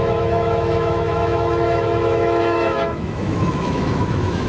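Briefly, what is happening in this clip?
Norfolk Southern diesel locomotives sound the horn as they approach with a loaded coal train: a long blast, a short one and another long one, over a growing engine rumble.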